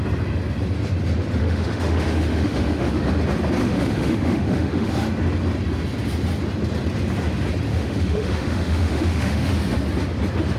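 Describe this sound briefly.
Manifest freight train's covered hopper and tank cars rolling past close by: a steady rumble of steel wheels on rail with rapid, continuous clicking as the wheels pass over the rail joints.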